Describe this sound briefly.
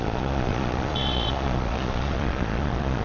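Wind rumbling on the microphone over vehicle noise while travelling along a road.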